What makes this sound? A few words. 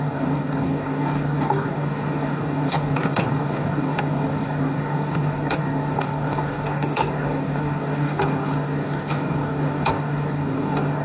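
spatula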